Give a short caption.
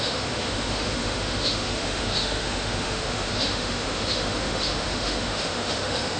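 A bird's short high chirps over a steady background hiss and low hum.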